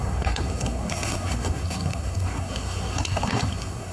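Scattered light clicks and taps from a handheld camcorder being handled while it zooms in, over a low steady hum.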